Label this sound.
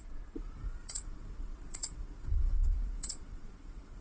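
computer mouse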